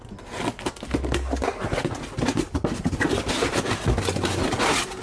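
Packing tape being torn off a cardboard box and the box pulled open: a dense run of crackling, ripping and rustling.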